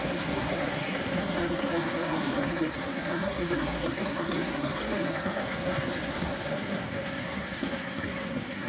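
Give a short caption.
Nortec Primus P6 commercial washing machine running with water rushing in as it fills for the wash.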